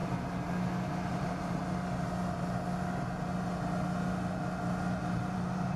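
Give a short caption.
Historic passenger train cars rolling slowly past at close range: a steady, even rumble and hum with a thin steady tone above it and no sharp knocks.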